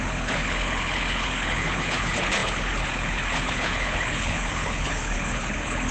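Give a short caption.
Side-loading garbage truck's diesel engine running loudly while its automated hydraulic arm lifts a wheelie bin to the hopper, empties it and sets it back down, with a few knocks as the bin and arm clank.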